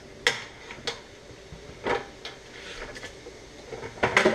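Live crawfish being tipped out of a plastic bucket into a pot: scattered clattering knocks of shells and bucket against the pot, with a denser burst of clatter near the end.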